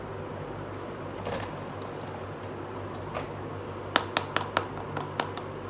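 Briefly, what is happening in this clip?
Small plastic toy pieces clicking and tapping as they are handled and set down.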